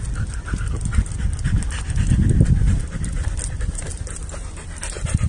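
A border collie panting.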